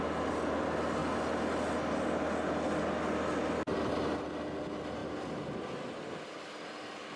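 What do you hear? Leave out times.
John Deere 310 backhoe loader's diesel engine running under load as it pushes snow with its front bucket.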